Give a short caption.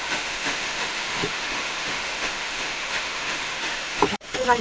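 Steady sizzling hiss of a pot of vegetables cooking over an open wood fire, with a metal ladle stirring in the pot.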